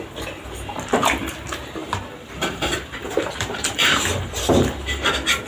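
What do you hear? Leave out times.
Close-miked eating sounds: chewing and lip-smacking on juicy pork momos, with a few sharp clicks scattered through.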